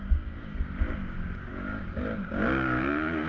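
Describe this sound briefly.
Motocross motorcycle engine at racing speed, its pitch climbing and dropping over and over with throttle and gear changes, over a heavy rumble of wind on the helmet-camera microphone, with scattered knocks from the bike over the bumpy track.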